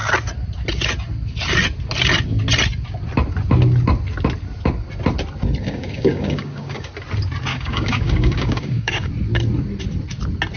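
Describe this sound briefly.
Mason's trowel scraping and scooping cement mortar and spreading it onto concrete blocks, in a run of short, sharp scrapes.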